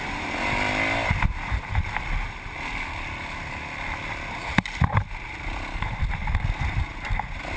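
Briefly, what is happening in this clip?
Yamaha WR450F's single-cylinder four-stroke engine under race riding, revving up and dropping back again and again as the rider works the throttle and gears.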